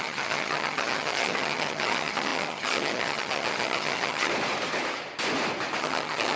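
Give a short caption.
A long street chain of firecrackers (an Italian 'batteria') exploding in a rapid, continuous crackle of sharp reports, like sustained machine-gun fire.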